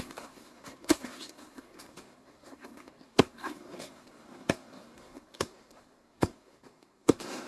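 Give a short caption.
Dry banana leaves and undergrowth rustling and crackling, broken by several sharp snaps or knocks.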